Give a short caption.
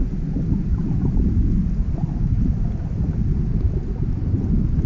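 Surf surging through a rocky pool, heard from underwater through a camera's waterproof housing: a deep, steady churning rumble with faint crackles of bubbles.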